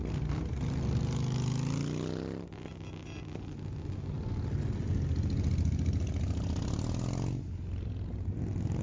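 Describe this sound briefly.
Motorcycles riding past one after another, their engines swelling and fading as each one goes by.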